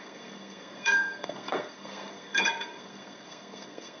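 Metal spoon clinking twice against a glass mixing bowl of buttered graham cracker crumbs, each clink ringing briefly, with a soft scrape of crumbs between.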